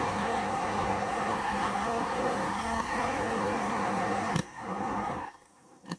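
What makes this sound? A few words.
nail gun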